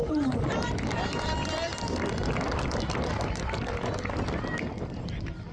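Voices of footballers and spectators calling out at a distance, over a steady low wind rumble on the microphone.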